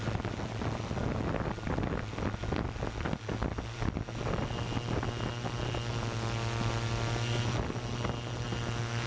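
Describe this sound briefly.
Quadcopter drone's electric motors and propellers buzzing steadily in flight, heard close up from its onboard camera, with wind noise on the microphone.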